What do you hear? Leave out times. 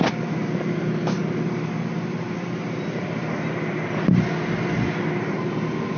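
Automatic tunnel car wash running: a steady mechanical rumble with water spray and cloth strips working over a car.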